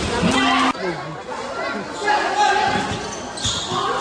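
A basketball bouncing on a painted concrete court during play, with players' voices. A loud, held shout in the first second cuts off abruptly.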